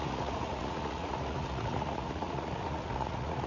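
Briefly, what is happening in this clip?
Heavy rain falling steadily.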